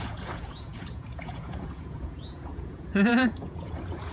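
Kayak paddle dipping into calm river water and dripping, with faint rising bird chirps. A short, loud voiced call cuts in about three seconds in.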